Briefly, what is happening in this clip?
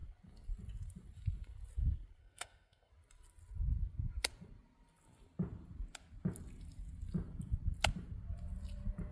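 Hands pressing and slapping wet mud plaster onto a cinder-block wall.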